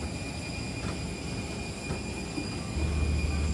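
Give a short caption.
Steady high-pitched whine of jet aircraft machinery on an airport apron, several fixed tones over a rushing noise.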